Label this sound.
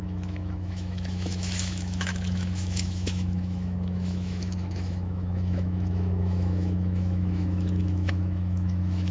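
tableware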